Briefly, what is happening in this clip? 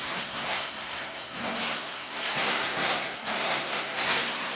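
Ventilation air rushing through the slotted grilles of an overhead duct, a steady hiss that swells and ebbs.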